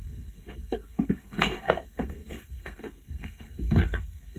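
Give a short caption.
Irregular soft taps and rustles of things being handled close to the microphone, with a few louder knocks along the way.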